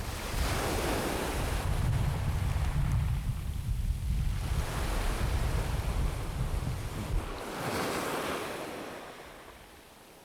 The interaction of the water with the pebbles has been captured in this recording.
16 August 2017, ~23:00